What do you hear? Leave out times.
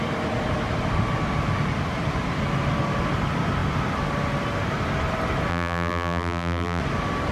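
CC 206 (GE C20EMP) diesel-electric locomotive hauling a passenger train as it approaches.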